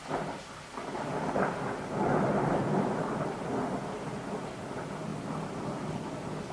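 Thunder: a sharp crack about half a second in, then a long rolling rumble that swells to its loudest a couple of seconds later and eases off a little, with steady rain underneath.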